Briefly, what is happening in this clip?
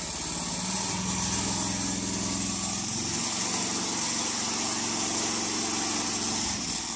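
Small engine of an optical fiber cable pulling machine running.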